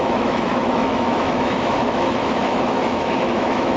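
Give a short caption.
Polysius vertical roller mill running: a loud, steady mechanical roar of grinding with a constant hum near 1 kHz and several lower hums beneath it.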